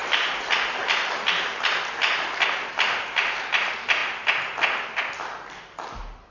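Audience applauding in unison, a steady rhythmic clap of about two and a half beats a second that dies away near the end, followed by a low thump.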